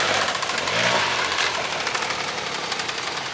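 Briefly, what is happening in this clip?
Motorcycle engine pulling the bike up a flight of concrete steps.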